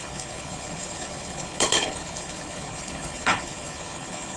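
Shrimp and tomato slices cooking in sauce in a frying pan, with a steady low sizzle. Two sharp clicks come close together about two seconds in and a third about a second and a half later.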